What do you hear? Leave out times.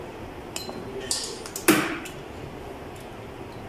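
A few metal clinks and a knock as a microwave magnetron and test leads are handled.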